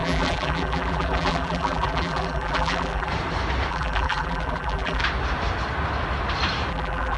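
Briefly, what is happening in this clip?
Škoda double-deck electric multiple unit passing and pulling away: a whine of several steady tones that slide slightly lower, over the rumble of the wheels and clicks as they cross rail joints.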